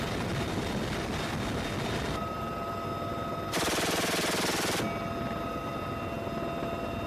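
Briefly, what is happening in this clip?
A helicopter door gun firing bursts of rapid machine-gun fire from inside a UH-1Y Venom's cabin.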